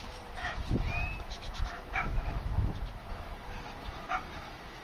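A 9-month-old German Shepherd puppy barking a few short times, about once a second early on and again near the end, with a brief high whine after the first bark. It is a young dog barking at the helper during protection work.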